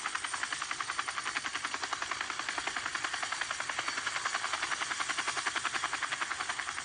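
Battery-powered toy helicopter running, its spinning rotor giving a rapid, steady chopping of about a dozen beats a second.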